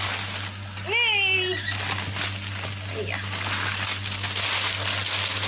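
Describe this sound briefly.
Gift-wrapping paper crinkling and rustling in irregular bursts as dogs nose and tug at a wrapped plush toy.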